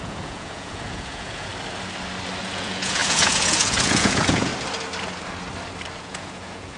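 Four-seat chairlift running, with a steady rumble from the moving rope. About three seconds in, a loud clattering rumble lasts about a second and a half as the chair's rope grip passes over the tower's sheave rollers. A few sharp clicks follow near the end.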